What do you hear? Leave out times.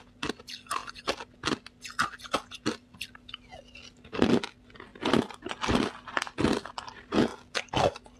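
Hard ice being crunched and chewed close to a clip-on microphone: a dense run of rapid, sharp crunches with a couple of brief lulls.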